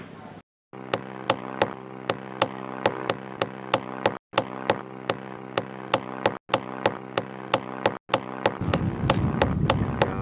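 Knife clicking and knocking against a raw oyster shell as it is pried open, a few sharp clicks a second, over a steady low hum.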